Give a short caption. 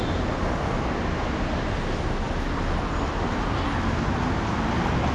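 Steady background noise of a busy city place: a continuous low rumble with general hiss and no single standout event.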